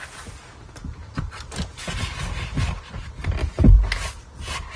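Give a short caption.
Hands handling a gear-shift boot and its trim frame around a bare gear lever: rustling and scraping of the boot material, with scattered clicks and knocks.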